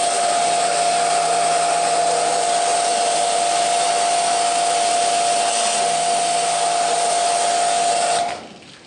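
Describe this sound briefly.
Pressure washer spraying in bursts: a hissing water jet over a steady pump-motor whine, cut off and restarted several times as the trigger is released and pulled again.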